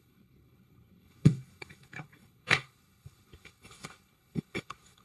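Plastic 4K Blu-ray case being handled and opened: two sharp plastic clicks, about a second in and just under two and a half seconds in, then lighter clicks and rustles.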